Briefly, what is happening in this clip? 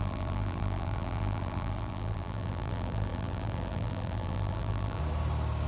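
Ford 3610 tractor's three-cylinder diesel engine running steadily under load, powering a wheat thresher through its PTO shaft, with the thresher's machinery whirring over the engine note.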